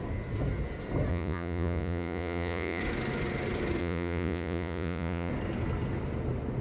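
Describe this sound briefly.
Roller coaster train running on its track, a steady low rumble of the wheels with wind on the microphone.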